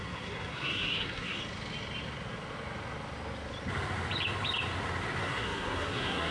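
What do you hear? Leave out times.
Birds chirping in short bursts.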